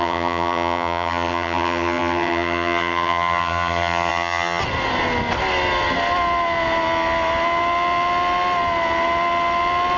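Onboard sound of a Formula X single-seater racing car's engine under hard acceleration. The engine note climbs slowly in pitch, drops sharply about four and a half seconds in, then climbs again.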